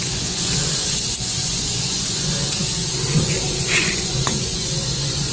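Hot oil hissing steadily in a stainless batch snack fryer as corn kernels sizzle after about two minutes of frying, over a low steady machine hum, with a few light clicks as kernels are tipped into a metal basin.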